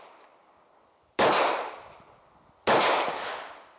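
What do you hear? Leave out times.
A few faint clicks of cartridges being pressed into a pistol magazine.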